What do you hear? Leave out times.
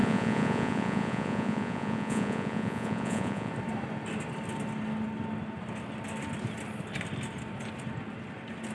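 WAG-9 electric locomotive pulling away slowly: a steady electric hum with a higher whine over wheel noise. It is loudest as it passes close and fades as it moves off.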